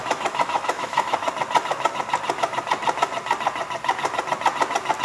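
Topmatik electric cigarette-filling machine running, its motor and tobacco-feed mechanism making a rapid, even clatter.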